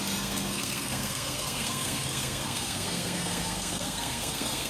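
Water from a glass-bowl fountain spilling steadily over its rim, an even splashing trickle.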